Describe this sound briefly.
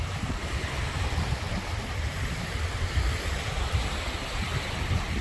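Small waves washing onto a sandy beach.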